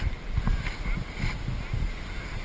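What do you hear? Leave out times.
Wind buffeting the camera microphone: an uneven low rumble.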